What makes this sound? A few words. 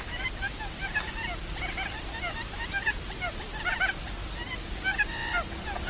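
quail call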